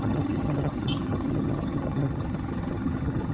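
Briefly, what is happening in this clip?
A motorcycle-type engine running steadily, with a constant low hum and wind buffeting the microphone.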